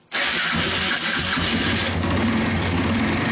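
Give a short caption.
Yamaha TW225's air-cooled single-cylinder engine starting on its electric starter, powered by the freshly fitted lithium battery.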